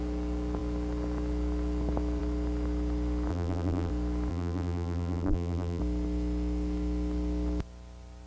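Steady electrical hum with a few faint clicks on the soundtrack of an old film transfer. About seven and a half seconds in it cuts off suddenly, leaving a fainter hum.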